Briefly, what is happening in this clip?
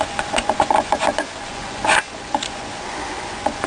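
Ground squirrel nibbling and chewing a piece of food held in its paws: quick small crunching clicks.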